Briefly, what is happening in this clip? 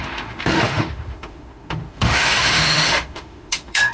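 Cordless drill/driver backing screws out of a PC's sheet-steel drive cage, its motor running in several short spells.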